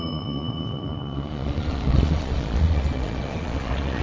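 The ringing tail of a small bell fades out over the first second and a half. Wind then rumbles unevenly on the microphone.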